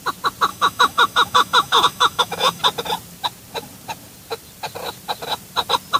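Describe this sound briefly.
Chukar partridge calling in long runs of rapid, evenly repeated clucking notes, in three bouts with short pauses between them.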